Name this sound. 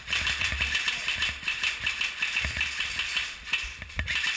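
airsoft gun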